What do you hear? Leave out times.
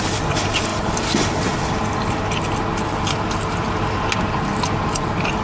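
Chewing and gnawing on a barbecue rib, with scattered short smacks and clicks from the mouth, over a steady low hum inside the car's cabin.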